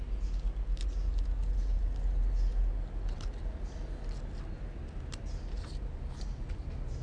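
Handling noise from a cat rubbing its head and pawing against a camera close to the microphone: fur brushing and bumping over a steady low rumble that swells for a couple of seconds, with a few small clicks.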